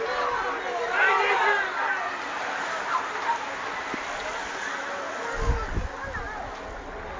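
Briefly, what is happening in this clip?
Roadside spectators chattering and calling out while a bunch of racing cyclists rides past.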